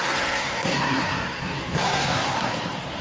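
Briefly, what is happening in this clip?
Badminton rackets striking a shuttlecock in a doubles rally.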